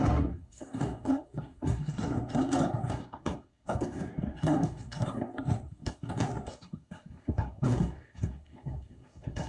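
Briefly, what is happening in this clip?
Blue plastic fuel-tank cap on a petrol generator being unscrewed and lifted off. A string of irregular clicks, scrapes and knocks comes from the cap and from hands working on the metal tank and filler neck.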